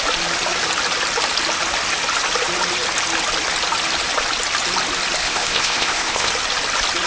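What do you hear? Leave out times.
Steady water ambience, an even hiss of streaming or falling water with fine patter, unbroken throughout, with a faint wavering low hum beneath it.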